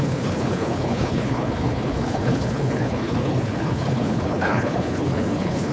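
A steady rushing noise, like surf or wind, holding level throughout.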